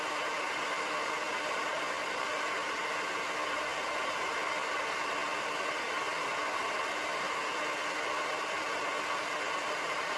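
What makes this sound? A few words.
hair dryer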